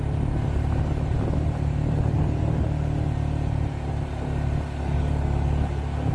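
Dirt bike engine running steadily at low speed under the rider on a rocky dirt road, easing off briefly a few times in the second half.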